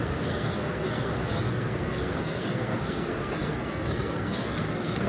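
Steady background hum and hiss of the room, with faint high-pitched chirps repeating about once a second and a brief thin high tone about three and a half seconds in.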